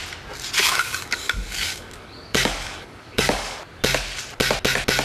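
Daisy Buck spring-powered BB gun being fired: a sharp pop at the start, more pops spaced under a second apart, then a quick run of sharp cracks near the end.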